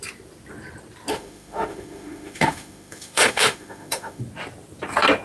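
Eating at a table: spoon and chopsticks clicking against ceramic bowls, with light chewing. The loudest are two sharp clicks in quick succession about three seconds in, and a short cluster of clicks near the end.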